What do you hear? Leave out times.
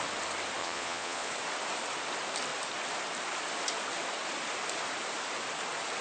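A small creek rushing over shallow riffles: steady, even water noise.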